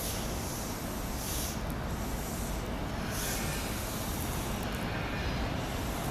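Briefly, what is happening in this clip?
Freight train of gasoline tank cars rolling past: a steady rumble of steel wheels on the rails, with hissing in the higher range that comes and goes.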